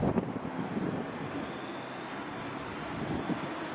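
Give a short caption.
Steady rushing outdoor noise of wind and road traffic ahead of a thunderstorm.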